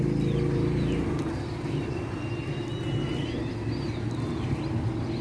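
A steady low mechanical drone, like a distant engine or traffic, easing off slightly about one and a half seconds in, with faint short high chirps over it.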